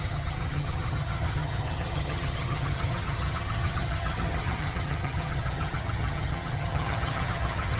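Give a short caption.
A 1953 Ford Crestline Sunliner's 239 cubic inch flathead V8 running as the car drives slowly.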